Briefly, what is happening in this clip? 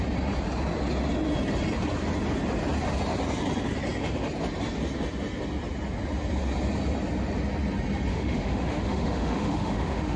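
Freight train of covered hopper cars and tank cars rolling past close by, its steel wheels running steadily on the rails.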